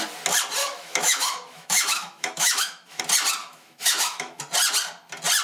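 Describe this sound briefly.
Drumhead rubbed and scraped as free-improvised percussion.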